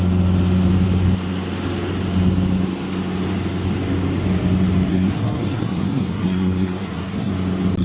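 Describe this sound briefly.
Kubota M6040SU tractor's four-cylinder diesel engine running steadily under load as it tows a loaded trailer through mud.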